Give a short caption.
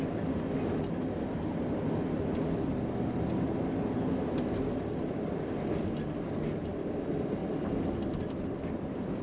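Cab interior noise of a 1989 Chevrolet Scottsdale pickup being driven: a steady blend of engine, road and wind noise.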